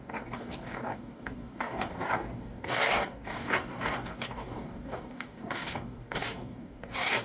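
Freshly sharpened stiletto switchblade slicing through a hand-held sheet of paper: a series of short papery swishes and rustles, the loudest about two and a half seconds in and another strong one near the end.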